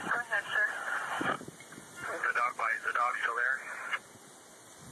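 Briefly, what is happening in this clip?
Police and fire dispatch radio traffic from a scanner.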